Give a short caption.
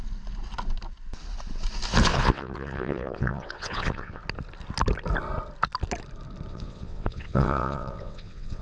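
Seawater sloshing and washing against a rock ledge.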